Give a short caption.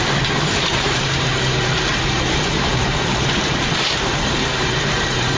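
Toyota Celica GT4's turbocharged four-cylinder engine running hard inside the cabin at rally stage pace, its note rising and falling through the gears. A constant hiss of tyres on loose gravel runs underneath, with stones clicking against the underbody.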